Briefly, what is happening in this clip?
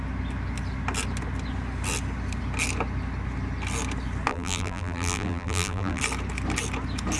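Hand tools clicking and knocking on metal in short irregular runs as the nuts holding a plate in the engine bay are undone, over a steady low hum.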